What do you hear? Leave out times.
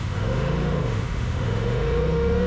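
Side-by-side UTV engine revving under load while working out of a deep mud hole.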